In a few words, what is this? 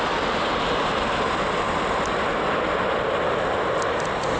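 jet airliner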